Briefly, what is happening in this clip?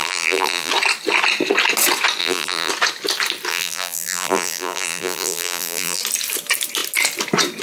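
Close-miked wet eating sounds of someone eating ramen: a dense, irregular run of chewing smacks and mouth clicks.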